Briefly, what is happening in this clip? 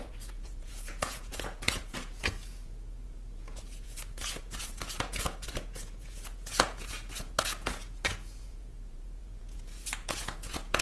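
Tarot deck being shuffled by hand: spells of rapid papery clicks.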